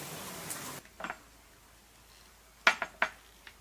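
Chicken frying in butter in a pan, sizzling for about the first second before it cuts off abruptly; then a few sharp clinks of a metal utensil against a dish, the loudest two in quick succession near the end.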